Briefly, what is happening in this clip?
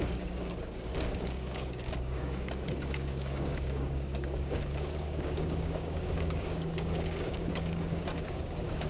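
A truck's engine heard from inside the cab, running at a steady low speed while driving a rough dirt trail, with light rattles and knocks from the cab.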